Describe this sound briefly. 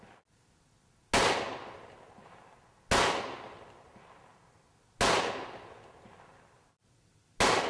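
Taurus Judge revolver firing .45 Colt hollow-point rounds.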